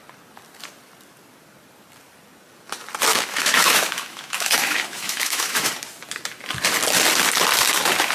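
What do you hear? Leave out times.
Crinkly plastic snack bags, a large Cheetos bag among them, being handled and rustled.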